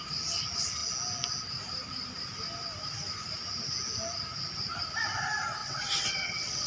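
Steady high-pitched insect chorus, with a bird calling briefly about four and a half seconds in.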